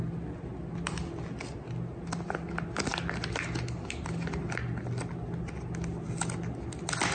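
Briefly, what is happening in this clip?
Glossy soap wrapper crinkling and tearing as a bar of soap is unwrapped by hand.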